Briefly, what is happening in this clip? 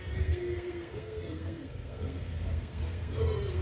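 Low engine rumble with a wavering whine above it that shifts up and down in pitch.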